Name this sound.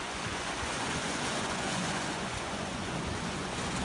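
ocean waves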